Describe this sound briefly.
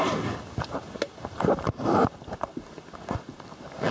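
Handling noise from a handheld camera being moved about: irregular rustling, with clothing brushing the microphone and scattered clicks and knocks.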